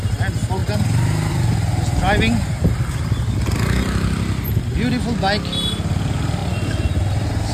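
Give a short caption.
Street traffic: vehicle and motorcycle engines running close by, with the voices of people on the street mixed in.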